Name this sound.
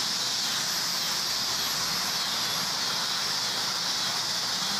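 insects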